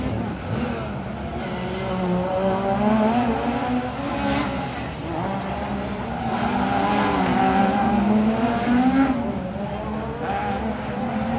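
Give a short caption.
Rally car engine revving hard through a tight stage, its note rising and falling repeatedly as the driver accelerates and lifts between corners, with some tyre squeal.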